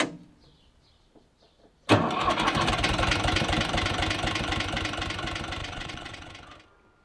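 UTB 445 tractor's four-cylinder diesel engine starting suddenly about two seconds in, then running with a fast, even beat that fades away near the end.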